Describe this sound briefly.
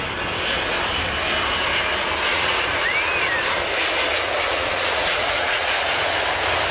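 Boeing 777-200ER airliner's twin turbofan engines during landing.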